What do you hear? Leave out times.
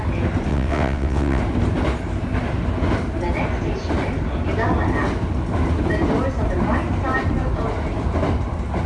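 Inside a commuter electric train under way: a steady low rumble of wheels on rail, with scattered irregular clicks from the rail joints.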